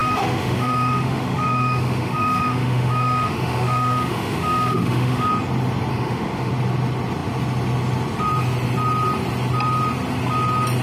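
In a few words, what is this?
backup alarm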